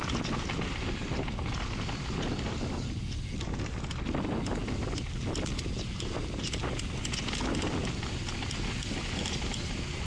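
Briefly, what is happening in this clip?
Mountain bike riding a trail: heavy wind buffeting the microphone, with many short clicks and knocks as the bike rattles over rough ground.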